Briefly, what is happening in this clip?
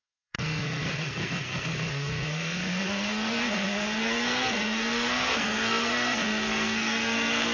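Porsche 919 Hybrid LMP1 race car's turbocharged V4 engine heard onboard.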